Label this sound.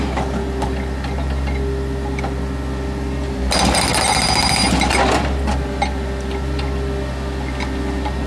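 hydraulic breaker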